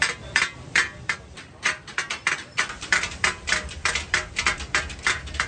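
Katakat chopping: two metal spatulas striking a large iron tawa griddle in quick rhythmic clacks, about three a second, as tomatoes are chopped on the hot plate.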